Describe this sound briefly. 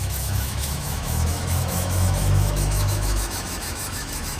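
Sandpaper rubbed by hand along a steel knife blade in quick, repeated back-and-forth strokes.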